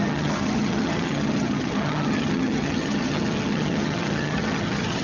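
Several garden tractor engines running at once: a steady, overlapping drone of small engines.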